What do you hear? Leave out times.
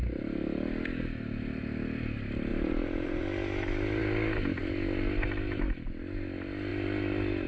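Motorcycle engine running under way, its pitch rising and falling again and again as the throttle is opened and closed.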